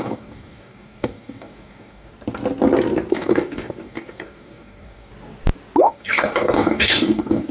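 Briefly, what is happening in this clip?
Budgie playing with a small hollow plastic ball on the cage floor: irregular light taps and knocks as the ball is nudged and rolled over scattered seed.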